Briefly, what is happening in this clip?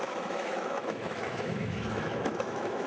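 Skateboard wheels rolling steadily on a concrete floor, with a few sharp clacks of the board.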